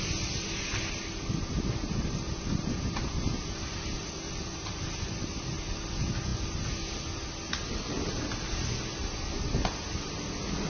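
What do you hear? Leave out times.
Steady machinery noise with a hiss over it, broken by a few sharp clicks and knocks.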